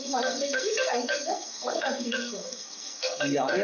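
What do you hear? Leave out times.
Sliced onions and green chillies sizzling in ghee and oil as a wooden spatula stirs and scrapes them around a non-stick pot, with the knocks of the spatula against the pan.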